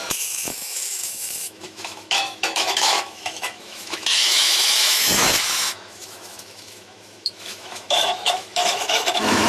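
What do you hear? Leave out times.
Metalworking sounds in quick succession.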